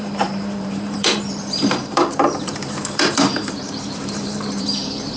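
A handful of sharp clicks and taps as bare copper ground wires are bent and handled inside a plastic electrical box, over a steady low hum.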